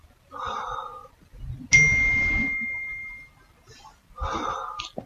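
A single ding about two seconds in: a sharp strike that rings at one clear pitch and fades over about a second and a half. Two short, rougher sounds come about a second before it and two seconds after it.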